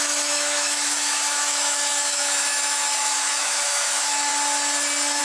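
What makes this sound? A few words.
fan motor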